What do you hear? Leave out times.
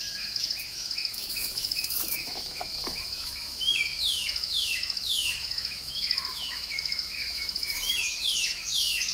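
Insects drone steadily at a high pitch. Over the drone come several bursts of rapid, repeated bird chirps.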